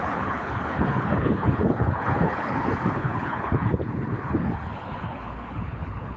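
Wind buffeting a phone microphone while riding across a road bridge, over the hiss of passing road traffic. The steady hiss drops away about four seconds in.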